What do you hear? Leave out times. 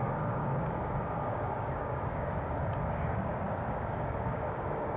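Jet airliner engines running with a steady rumble and a faint whine.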